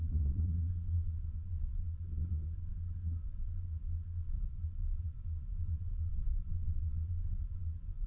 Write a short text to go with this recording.
contact microphone on a piece of armature found on the top of the mountain